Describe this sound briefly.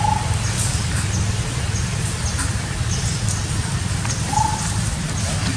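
Outdoor ambience.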